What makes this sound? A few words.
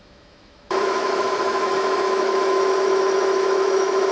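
metal lathe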